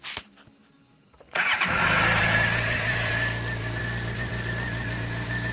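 A few light clicks, then the 2006 Suzuki GSX-R 750's inline-four, on its stock exhaust, starts abruptly about a second in and settles into a steady idle.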